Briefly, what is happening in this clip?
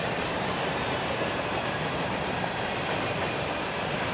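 CSX freight train's cars rolling past, a steady rumble of steel wheels on the rails that holds without a break.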